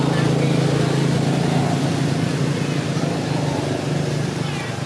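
A steady low engine-like hum runs throughout, with a few short high chirping calls near the start and again near the end.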